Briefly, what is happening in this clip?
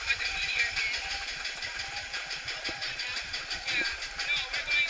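Amusement ride vehicle running.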